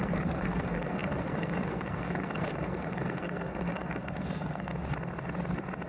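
A steady low rumble with faint scattered ticks, starting abruptly and easing off near the end.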